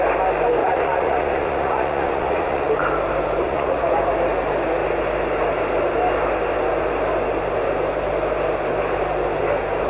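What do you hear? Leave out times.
Steady murmur of a large crowd in a sports hall, many voices chattering at once with no single voice standing out.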